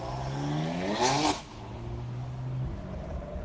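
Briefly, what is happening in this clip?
BMW M4's twin-turbo straight-six accelerating hard.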